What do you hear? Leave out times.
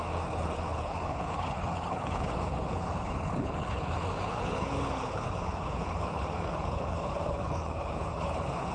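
Engine of a small tracked rice-hauling carrier running steadily as it crawls across a rough paddy field loaded with sacks of rice.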